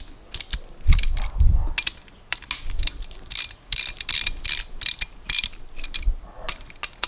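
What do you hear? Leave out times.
Hand ratchet clicking in quick runs with short pauses as it turns a bolt on an aftermarket camber-kit upper control arm, setting the camber adjustment.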